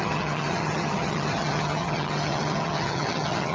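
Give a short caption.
Small 6.5 hp petrol engine running steadily at speed, driving the rotor of a spice grinding mill, a steady hum with a broad whirr over it; the mill is running empty, nothing yet being ground.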